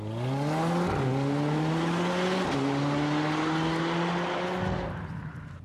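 Car engine accelerating hard through the gears: its pitch climbs, drops at two upshifts about one second and two and a half seconds in, then the sound fades out near the end.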